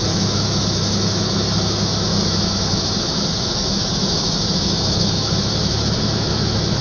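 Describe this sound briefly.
Cicadas buzzing in a loud, steady, high-pitched chorus, over a low steady hum.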